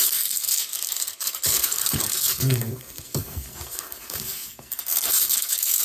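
Plastic packaging of a diamond painting kit crinkling and rustling irregularly as it is handled and opened.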